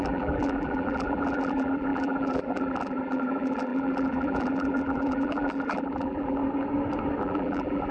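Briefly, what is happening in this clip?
Electric bike's motor whining at a steady pitch while riding, with a loose handlebar camera mount rattling in quick, irregular clicks over it.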